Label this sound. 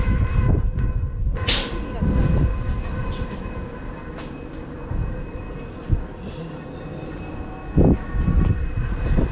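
wind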